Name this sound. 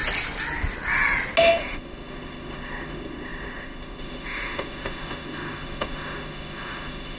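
strainer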